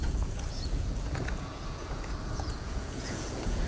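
Wind buffeting the microphone, a steady low rumble, with a few faint clicks and rustles over it.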